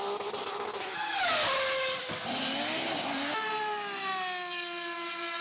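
Racing car engines in a string of short edited clips, each cut off abruptly. The engine pitch drops and climbs with lifts and gear changes.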